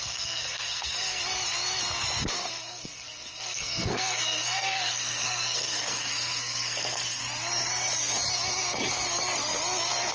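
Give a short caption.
Electric motor and gear train of a modified WPL C24 RC truck (upgraded stage 3 motor and transfer case) whining as it drives, the pitch wavering with the throttle. A few sharp knocks come through as it moves over rough ground.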